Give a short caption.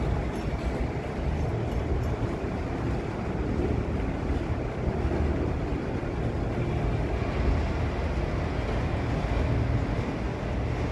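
Freight train of autorack cars rolling past close by: a steady rumble of steel wheels on rail.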